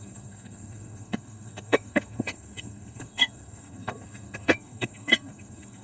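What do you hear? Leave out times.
Large kitchen knife cutting a raw jackfruit on a board.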